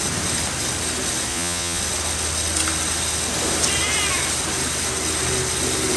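A domestic cat meowing faintly, one short meow a little past the middle.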